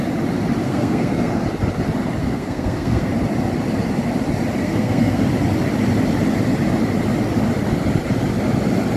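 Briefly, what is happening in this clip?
Steady rumbling roar of wind buffeting the microphone, mixed with the wash of surf breaking on a rocky shore.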